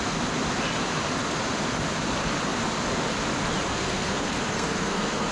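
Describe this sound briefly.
Steady rushing of river water, an even hiss with no rhythm or pitch.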